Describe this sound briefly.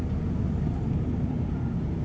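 Heavy diesel construction machinery running steadily.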